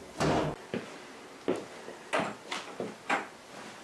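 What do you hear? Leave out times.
A run of sharp knocks and thumps, about nine at uneven intervals.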